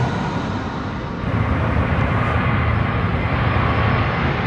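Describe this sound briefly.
Twin-engine jet airliner on final approach passing low overhead with landing gear down.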